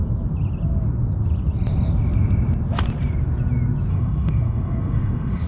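A golf club striking a ball off the fairway: one sharp crack about two and a half seconds in, over a steady low rumble.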